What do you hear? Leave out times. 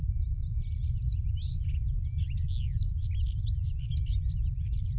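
Many birds chirping at once in a dense chorus of short, quick chirps, over a steady low rumble that carries most of the loudness.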